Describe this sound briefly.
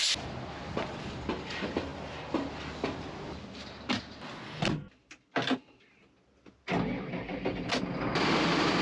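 A short loud hiss and a few knocks.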